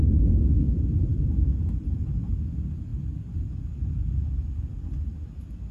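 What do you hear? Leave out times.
Rolling thunder.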